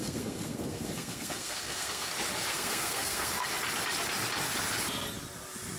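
Steam tank locomotive passing slowly at close range: a heavy rumble at first, then hissing steam with clanks and clicks from the wheels and running gear. The sound drops suddenly about five seconds in.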